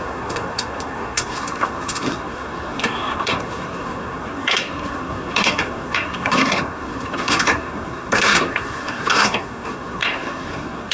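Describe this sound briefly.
Adjustable wrench clinking on the nut and steel bracket as it is tightened.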